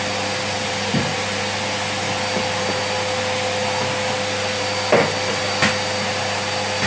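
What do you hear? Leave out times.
Canister vacuum cleaner running with a steady drone, broken by scattered knocks and thuds.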